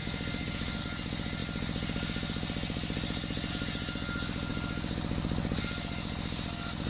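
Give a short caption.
Belt-driven table saw powered by a single-cylinder stationary diesel engine, running steadily with the engine's even firing pulse underneath.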